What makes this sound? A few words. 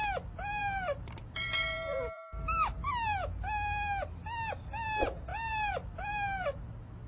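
dog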